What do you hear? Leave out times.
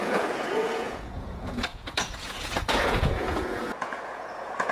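Skateboard wheels rolling on smooth pavement and concrete, broken by sharp clacks of tail pops and landings.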